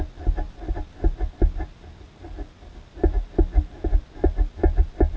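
An irregular run of dull knocks heard underwater, a few a second and bunched in clusters, louder in the second half.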